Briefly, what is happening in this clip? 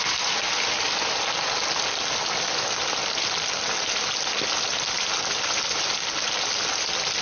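Hot oil and vegetables sizzling steadily in a wok, with fine crackles, as sweet and sour sauce is poured in.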